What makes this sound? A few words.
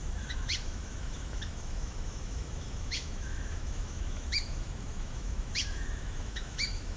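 flycatcher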